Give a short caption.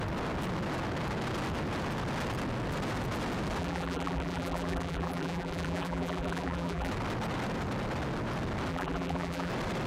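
Loud, steady wind buffeting on a camera microphone mounted low on a riding electric scooter, mixed with the rumble of its tyres on asphalt.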